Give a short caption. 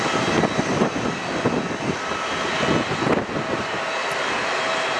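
Jet airliner engines at low taxi power: a steady roar with a faint whine, from a Jet2 Boeing 757 rolling slowly across the apron.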